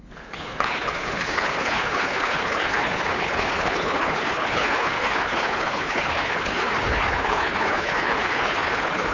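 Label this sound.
applause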